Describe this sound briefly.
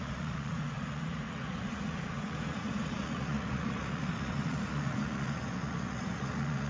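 Engine of a tracked rice combine harvester running steadily at constant speed while it cuts and threshes, a continuous drone that grows louder as the machine comes closer.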